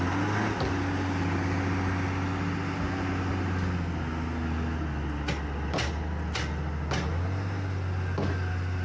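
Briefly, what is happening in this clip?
A wheel loader's diesel engine runs steadily, with a few light metal clicks.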